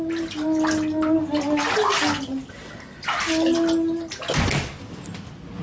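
Water splashing in a bathtub behind a closed bathroom door, in several short bursts, with short held tones between them. A louder thump comes about four and a half seconds in.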